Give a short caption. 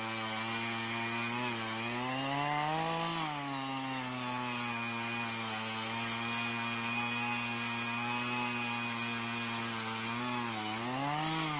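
Earthquake E43 one-man auger's 43cc two-stroke engine boring a post hole in root-filled clay.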